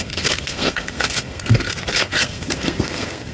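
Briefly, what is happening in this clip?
Knife carving a wooden spatula.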